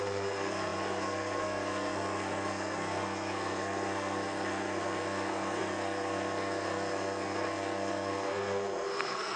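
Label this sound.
milling machine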